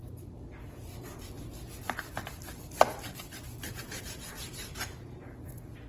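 Kitchen knife slicing through a smoked venison roast on a plastic cutting board: faint repeated scraping and clicking strokes of the blade, with one sharp click about three seconds in.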